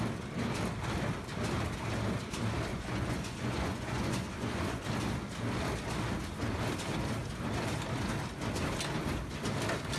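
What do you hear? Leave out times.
New Holland small square baler running while baling hay: a loud, steady mechanical clatter of the plunger, pickup and knotter drive, with a tractor engine running underneath.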